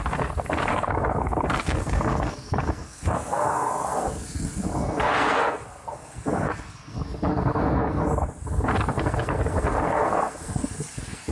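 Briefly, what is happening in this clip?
Wind buffeting the microphone of a camera carried on a moving motorbike, loud and gusty, mixed with vehicle and road noise on a wet street.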